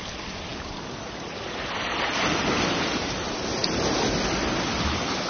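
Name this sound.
sea waves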